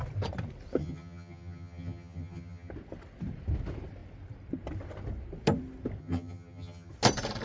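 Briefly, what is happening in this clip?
Small fishing boat: a steady low rumble under scattered knocks and clatter on deck.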